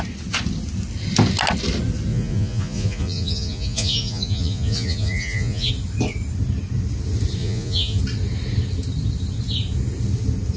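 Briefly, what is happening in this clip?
Balls of dough being handled between bowls, one of them steel.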